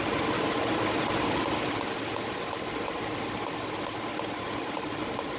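Subaru Tribeca flat-six engine idling under the open hood, with a sharp light click repeating about three times a second, starting a little over half a second in.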